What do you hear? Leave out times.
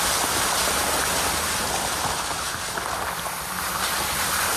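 A truck driving on a muddy gravel dirt road, heard from a microphone mounted low beside the front wheel. Steady wind noise on the microphone over tyre rumble and engine hum, with water splashing as the tyres go through puddles, and a few sharp knocks from stones.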